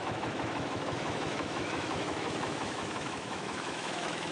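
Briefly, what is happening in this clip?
Long-tail boat engine running steadily at close range, a fast, even chugging that continues throughout.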